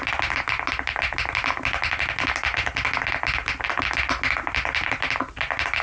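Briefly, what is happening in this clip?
Typing on an MCHOSE GX87 tenkeyless mechanical keyboard: a dense, steady stream of keystrokes without pause.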